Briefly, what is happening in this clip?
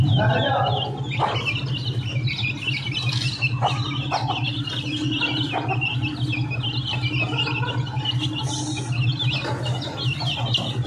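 A brood of chicks peeping continuously in quick, high-pitched chirps, over a steady low hum.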